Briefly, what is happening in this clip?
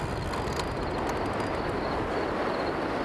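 Steady wind rumbling against the microphone.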